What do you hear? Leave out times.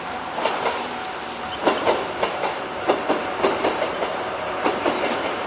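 Japanese level-crossing alarm ringing steadily while a two-car 103 series electric train approaches, its wheels clacking over the rail joints.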